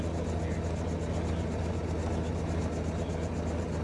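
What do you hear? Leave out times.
Helicopter turbine and rotor running, heard from inside the cabin.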